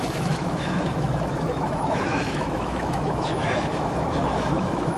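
Underwater ambience: a steady, muffled rush of water and bubbles over a low, even drone.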